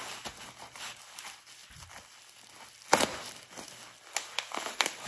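Packing tape and plastic parcel wrapping being slit with a pocket knife and torn open by hand, scratching and crinkling, with a few short sharp rips, the loudest about three seconds in.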